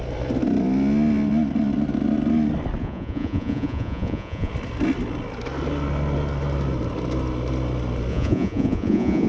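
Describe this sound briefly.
Dirt bike engine being ridden on a trail, the revs rising and falling over and over as the throttle is opened and closed.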